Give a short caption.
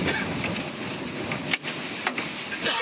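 Large hail pelting a moving car's roof and windshield, heard from inside the cabin: a dense, continuous clatter of hailstones over the car's road noise.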